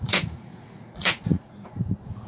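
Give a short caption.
Kitchen knife slicing a peeled cucumber on a plastic cutting board: irregular sharp taps as the blade cuts through onto the board.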